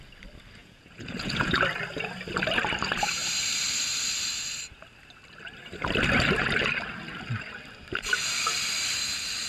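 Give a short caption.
Scuba diver breathing through a regulator, heard underwater: a hissing inhalation alternates with a burst of bubbling exhalation several times, with a low water hush between breaths.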